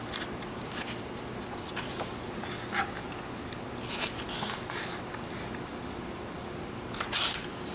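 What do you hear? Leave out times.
Hardcover book being opened and its paper pages turned by hand.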